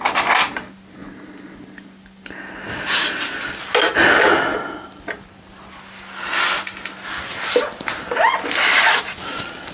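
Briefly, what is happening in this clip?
Hand tools and metal oil-burner parts being handled: scattered clinks, knocks and rustles.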